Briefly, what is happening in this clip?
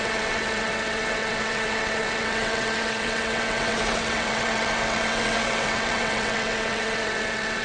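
Electric motor and propeller of a Dynam Hawk Sky RC plane, heard close up through its onboard camera.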